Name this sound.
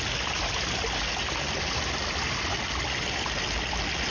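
stream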